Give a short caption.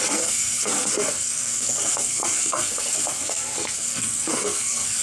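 Meat and bones sizzling as they sauté in a metal pot, with a wooden spatula scraping and knocking irregularly against the pot as they are stirred.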